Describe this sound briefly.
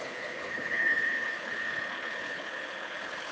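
Road traffic on a highway: cars, vans and a bus driving by one after another, with about four close pass-bys that each swell and fade over the steady road noise.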